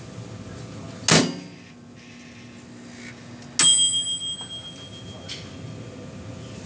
Sound effects > Objects / House appliances
microwave sounds
Recorded at work using iPhone voice recorder and processed in Reaper.
bell, microwave, appliance, buttons, closing